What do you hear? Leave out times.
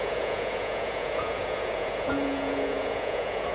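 Hair dryer running steadily, an even loud rushing noise with no change in speed.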